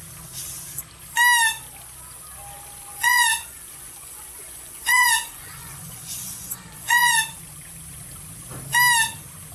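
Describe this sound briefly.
Calls presented as those of the Philippine mouse deer (Balabac chevrotain).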